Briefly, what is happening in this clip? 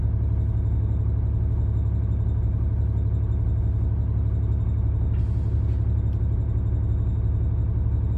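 Cummins ISL diesel engine of a New Flyer D40LF transit bus idling steadily, heard from inside the cabin.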